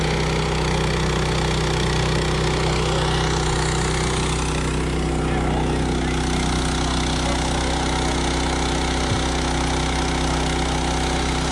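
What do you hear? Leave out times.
Small gasoline engine of a portable band sawmill running steadily while the saw head is pushed along a log.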